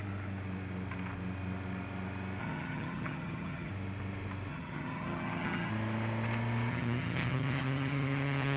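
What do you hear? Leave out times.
Honda CBF600S inline-four motorcycle engine running while riding.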